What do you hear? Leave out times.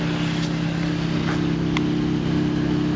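Ferrari F430's V8 idling steadily.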